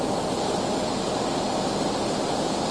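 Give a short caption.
Heavy diesel truck engines running steadily, a continuous low rumble with no change in speed.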